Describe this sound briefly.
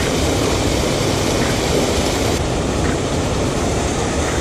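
Water pouring over a low concrete spillway weir, a loud steady rush of whitewater.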